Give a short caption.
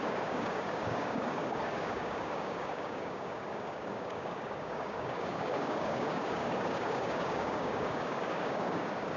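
Sea surf washing against a rocky shore.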